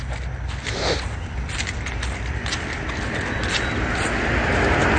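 Footsteps on a grass lawn with a steady low rumble of wind on the microphone; near the end a broad rushing noise swells up.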